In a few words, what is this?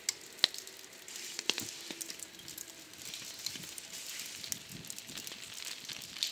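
electric train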